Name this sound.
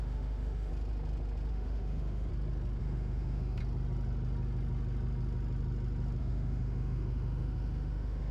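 forklift engine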